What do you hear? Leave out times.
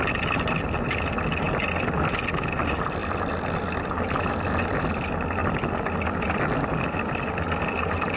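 Blokart land yacht rolling over asphalt: a steady rumble from its small wheels on the rough surface, carried through the frame to the mounted camera.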